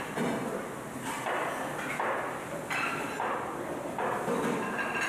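Serving utensils and dishes clattering at a buffet: a run of irregular clinks and knocks, roughly one a second or faster.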